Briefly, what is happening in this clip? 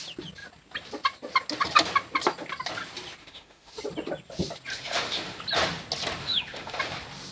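Domestic chickens clucking in a wooden coop, with scattered knocks and rattles from handling the birds and the coop.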